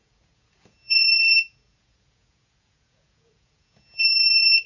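Mustool MT8206 multimeter's built-in beeper sounding twice as its front-panel buttons are pressed, about three seconds apart. Each beep is a high, clear tone about half a second long. It acknowledges a key press as the meter is switched from frequency to duty-cycle display.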